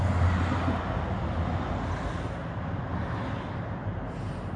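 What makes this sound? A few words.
engine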